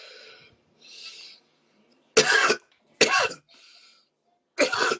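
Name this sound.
cough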